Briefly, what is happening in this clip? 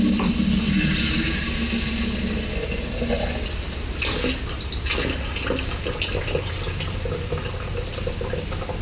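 Liquid poured from a bucket into plastic containers, in several uneven pours.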